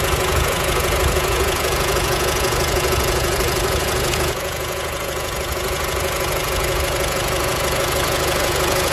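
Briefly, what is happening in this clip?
Honda Civic Type R FN2's 2.0-litre K20 i-VTEC four-cylinder engine idling steadily, heard up close over the open engine bay.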